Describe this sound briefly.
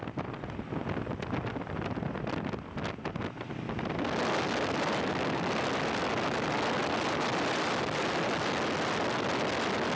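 Wind rushing over the microphone from a car driving at road speed, mixed with road and engine noise.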